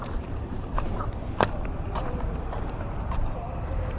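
Footsteps walking up to a motorcycle, with scattered sharp clicks and knocks over a low rumble; the engine is not running.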